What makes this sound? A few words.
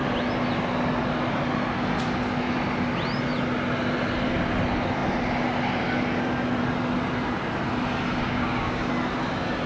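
jet engine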